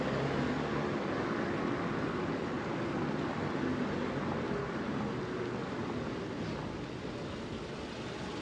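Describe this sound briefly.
City street traffic heard from a moving bicycle.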